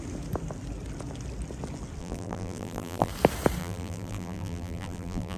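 Footsteps crunching on fresh snow, faint and irregular, with a few sharper clicks about three and a half seconds in.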